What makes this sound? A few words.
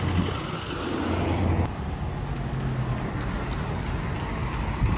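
vehicle engine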